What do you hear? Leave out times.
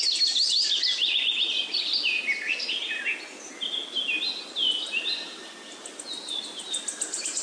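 Birds chirping and singing.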